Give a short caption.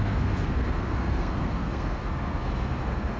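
A steady low rumble with a hiss over it, outdoor background noise.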